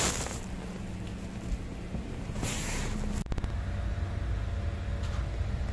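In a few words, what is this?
ceiling fan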